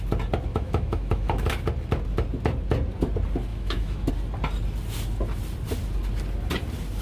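A meat cleaver chopping char siu (Cantonese barbecued pork) on a thick wooden chopping block. It makes a rapid run of sharp knocks, several a second, that grows sparser about halfway through.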